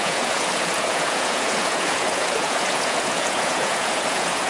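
River water rushing and burbling through a narrow channel between concrete blocks, making a steady splashing rush.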